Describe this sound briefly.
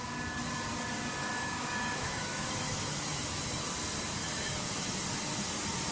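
Plastic film recycling machinery running: a loud, steady rushing noise from the agglomerator's high-speed rotor churning shredded film, growing gradually louder.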